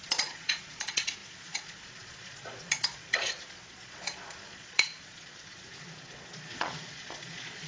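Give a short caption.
A metal spoon scooping mashed vegetables out of a glass bowl into a kadai and stirring them, with many sharp clicks and knocks of the spoon against the bowl and pan over a steady frying sizzle.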